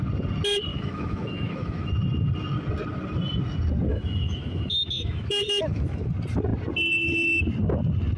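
Vehicle horns beeping in street traffic: a short beep about a second in, two more around the middle, and a longer one near the end, over the steady low rumble of a motorcycle ride.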